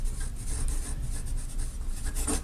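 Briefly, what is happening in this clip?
Steel Omniflex nib of a Conklin Duragraph fountain pen scratching across lined paper as cursive words are written, in quick, irregular pen strokes.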